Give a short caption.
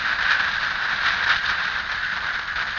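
Wind rushing over the microphone of a Honda X4 motorcycle riding at road speed, with the bike's inline-four engine running faintly underneath.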